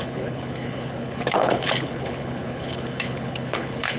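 Metal clinks and clanks from a hand winch rig pulling a stump on a steel cable: a cluster of clanks about one and a half seconds in, then two sharp clinks near the end.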